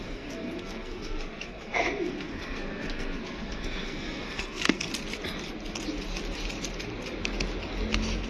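Hamster giving a short squeak about two seconds in, among scattered light clicks and scratches.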